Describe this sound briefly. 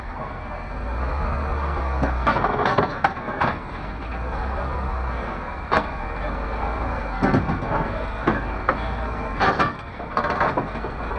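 Komatsu PC300 hydraulic excavator's diesel engine running with a steady low rumble as the machine slews its upper structure round.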